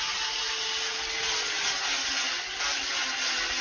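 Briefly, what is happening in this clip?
Electric angle grinder with an abrasive disc grinding wood, its motor whine dipping and rising in pitch as it is pressed into the work.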